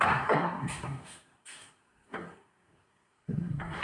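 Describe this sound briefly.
Screwdriver and a metal barrel bolt clicking and knocking against a wooden door as the bolt is screwed on.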